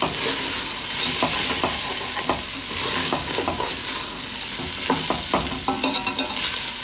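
Rice, onions and pigeon peas frying in oil in a stainless steel pot, sizzling steadily, while a wooden spoon stirs through them with irregular scrapes and clicks against the pot.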